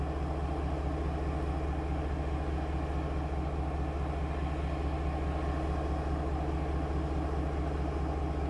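An engine idling steadily, a low, even hum.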